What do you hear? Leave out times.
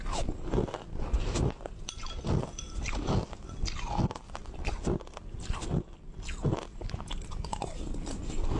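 Ice chunks crunched and chewed close to the microphone: a continuous run of crisp, irregular bites and crunches.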